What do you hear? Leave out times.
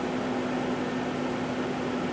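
A 1978 GE Dual Wave microwave oven running steadily: a constant low hum over the whir of its fan.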